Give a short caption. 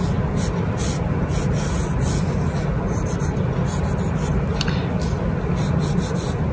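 Pencil sketching on a sheet of paper: faint, irregular strokes scratching the paper one after another.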